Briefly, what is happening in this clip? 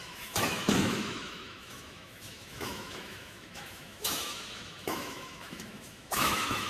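Badminton rackets striking a shuttlecock in a doubles rally: about seven sharp hits at uneven intervals, each echoing in a large hall.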